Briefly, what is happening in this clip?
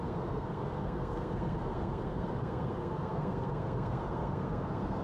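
Steady road and tyre noise heard inside the cabin of a moving Tesla Model 3 electric car.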